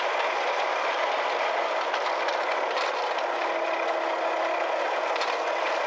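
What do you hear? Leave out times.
Miniature ride-on railway train rolling along garden track: steady rattling and clattering of the wagon wheels on the rails.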